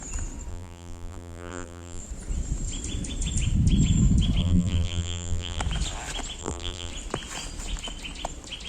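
Small songbirds calling in a winter forest: a rapid series of short, high repeated notes runs from about three seconds in to the end. A brief low rumble on the microphone around four seconds in is the loudest sound, and a few faint clicks follow.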